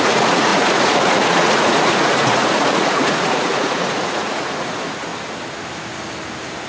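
A small rocky mountain stream rushing and splashing over stones, a steady even noise of running water. About two-thirds of the way through it fades down to a quieter outdoor hush.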